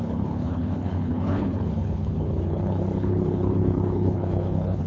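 ATV engine running steadily at trail pace, with a brief rise in revs about one and a half seconds in.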